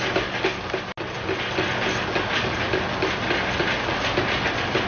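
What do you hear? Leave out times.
Angle grinder with a cut-off disc grinding a steel block.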